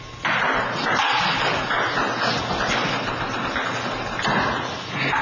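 Table-tennis ball being struck by paddles and bouncing on the table in a rally: two sharp hits, a run of lighter ticks, then more sharp hits near the end, each with a short echo.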